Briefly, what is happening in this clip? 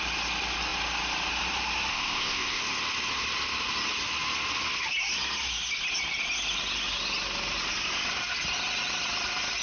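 Go-kart running at speed around an indoor track, heard from onboard: a steady, loud, high-pitched squeal and whine over the running kart.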